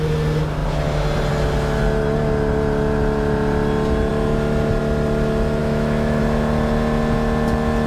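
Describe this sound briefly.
Race car engine heard from inside the cabin, pulling hard under full throttle, revs climbing steadily.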